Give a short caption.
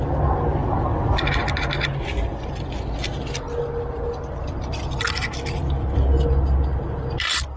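Climbing gear and climbing moves on rock.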